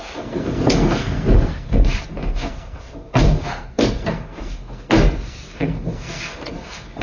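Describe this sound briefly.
Trim piece on a Sprinter van being pressed and knocked back onto its retaining clips: a long, irregular run of knocks, clicks and thuds on the van body, some of them loud.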